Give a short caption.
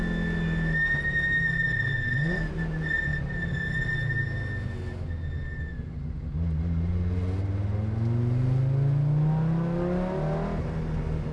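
Audi Sport Quattro S1's turbocharged five-cylinder engine heard from inside the cabin on the move.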